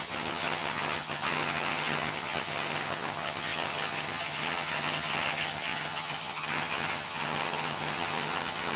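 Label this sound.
firecrackers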